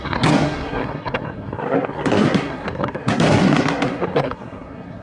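Aerial fireworks shells bursting overhead with booming bangs and crackling. There is a sharp bang about half a second in, then heavier clusters of bursts around two seconds and three and a half seconds in, and the crackle thins out near the end.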